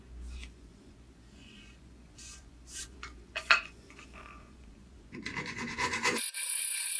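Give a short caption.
Workshop handling noises: sandpaper and paper rubbing and rustling against an aluminium tube, with scattered sharp clicks and taps, and stretches of steady rasping or scraping.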